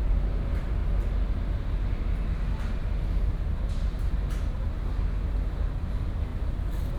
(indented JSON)
{
  "title": "Dadu Station, 台中市大肚區 - At the station platform",
  "date": "2017-02-27 13:06:00",
  "description": "At the station platform, The train passes by",
  "latitude": "24.15",
  "longitude": "120.54",
  "altitude": "12",
  "timezone": "Asia/Taipei"
}